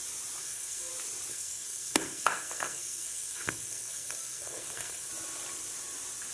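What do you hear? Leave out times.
Hands rubbing spice paste into a whole chicken in a plastic basin.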